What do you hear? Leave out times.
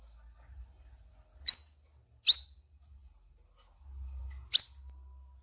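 Striated bulbul (cucak rawis) calling.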